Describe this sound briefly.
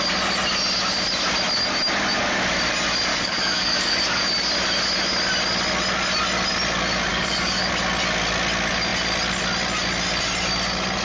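Caterpillar 955H crawler track loader's diesel engine running as it pushes through brush, with a steady high squeal over the engine.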